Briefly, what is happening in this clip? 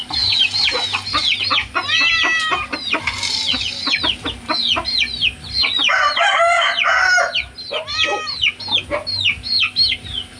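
Chickens clucking and chirping busily with many short, quick calls.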